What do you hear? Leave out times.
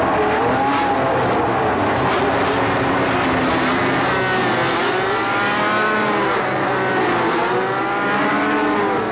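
Mid-1980s turbocharged Formula One engines revving on the starting grid, the pitch swinging up and down as the throttles are blipped.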